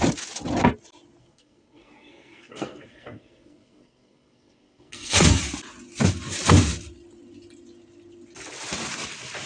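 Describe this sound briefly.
Thin plastic grocery bags rustling and crinkling in handled bursts as groceries are taken out, with a few light knocks of items being set down.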